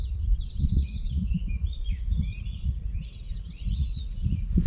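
A small songbird singing a quick run of high chirps and trills, over a steady low rumble of wind and handling noise on the microphone.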